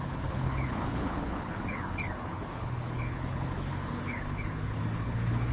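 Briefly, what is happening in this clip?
A vehicle's engine going slowly past.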